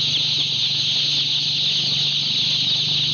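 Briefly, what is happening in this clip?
Dense, steady, high-pitched chorus of many day-old male chicks peeping inside stacked cardboard chick boxes, with a low hum underneath.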